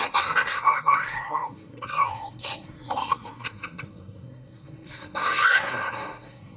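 A young girl laughing loudly in high-pitched bursts: a long fit of giggles at the start, shorter laughs after it, and another loud burst of laughter about four and a half seconds in.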